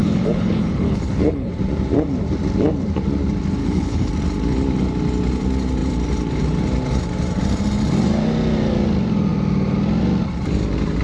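Several sport motorcycles running at low speed in a group, engine pitch rising and falling with the throttle, with a few short revs in the first three seconds.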